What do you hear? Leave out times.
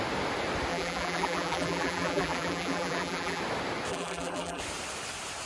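Rain-swollen, muddy river rushing through a rocky gorge: a loud, steady rush of water.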